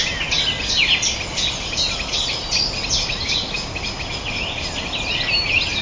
Exeter, UK - Hill Crest Devon Wildland rewilding site
This recording was made using a Zoom H4N. The recorder was positioned on the path at the top of the valley of one of the core rewilding sites of Devon Wildland. This recording is part of a series of recordings that will be taken across the landscape, Devon Wildland, to highlight the soundscape that wildlife experience and highlight any potential soundscape barriers that may effect connectivity for wildlife.